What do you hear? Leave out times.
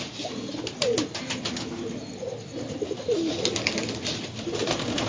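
Several domestic pigeons of the Madrasi flying breed cooing at once, a continuous low warbling of overlapping calls, with scattered sharp clicks and knocks.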